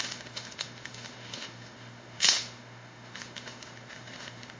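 A thin clear plastic packet crinkling and crackling in the fingers as it is worked open. There is one louder, sharper crinkle about halfway through.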